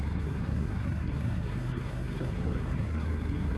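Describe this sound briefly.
Ducati Scrambler 1100's air-cooled L-twin engine running through a Termignoni exhaust under steady riding throttle.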